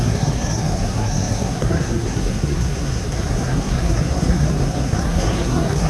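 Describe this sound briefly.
Insects trilling on a grassy hillside at dusk.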